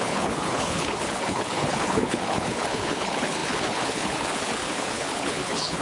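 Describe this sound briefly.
Water rushing along a log flume trough as a ride log floats through it: a steady rushing noise.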